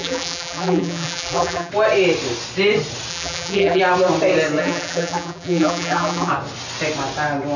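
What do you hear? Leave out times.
Small paint roller pushed back and forth over a wet-painted tabletop.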